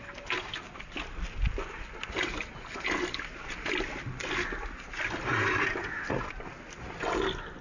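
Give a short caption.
Cow being milked by hand.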